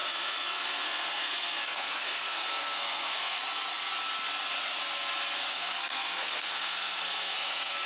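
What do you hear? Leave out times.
Roomba robot vacuum running steadily with the even hum of its vacuum and brush motors. A few short sharp knocks break through.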